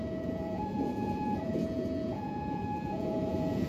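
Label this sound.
level crossing alarm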